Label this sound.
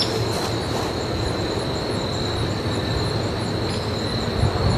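insects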